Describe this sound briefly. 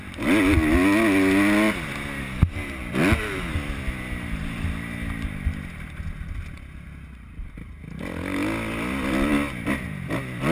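2011 Kawasaki KX250F's four-stroke single-cylinder engine revving hard under throttle on a motocross track, the pitch climbing and dropping again and again through shifts and throttle changes.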